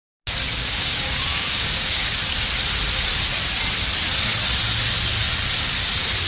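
Jets of a dancing plaza fountain spraying and splashing as a steady hiss of water, starting about half a second in.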